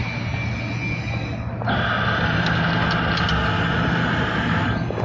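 Electric hoist motor running with a steady whine from about one and a half seconds in until about four and a half seconds in, over a constant low machine hum, with a few light metallic clicks in the middle.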